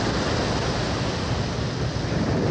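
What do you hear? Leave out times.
Sea surf washing over the sand.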